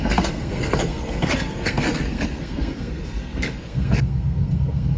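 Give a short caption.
Passenger coaches rolling past close by, their wheels clicking and clattering over the rail joints.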